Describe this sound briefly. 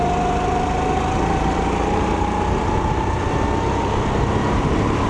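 Four-stroke 270 cc kart engine running at racing speed.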